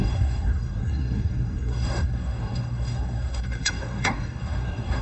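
Two light metallic clicks about four seconds in, a thin steel rod knocking against the valve bore of a Gardner Denver 5x6 mud pump's steel fluid end as it is worked down beneath the valve seat, over a steady low rumble.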